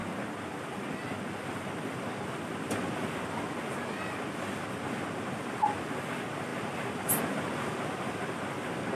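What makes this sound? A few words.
cough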